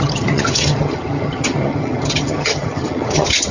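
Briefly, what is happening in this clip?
Raw shrimp being peeled by hand over a bowl of water: short, irregular wet crackles and squelches as shells and heads are pulled off, with water dripping from the hands and shrimp.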